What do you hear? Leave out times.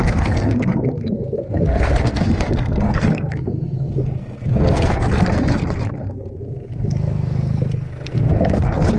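Underwater sound picked up by a mask-mounted camera: a diver breathing from a hose-fed regulator.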